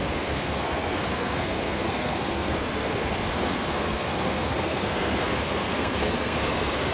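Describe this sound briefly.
Steady rushing of a shallow river's running water, close by.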